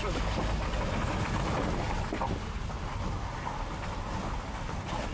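Inside a car's cabin, a steady low rumble of the engine and tyres as it drives over a rutted lane of packed snow and slush, with a few short knocks from bumps around the middle.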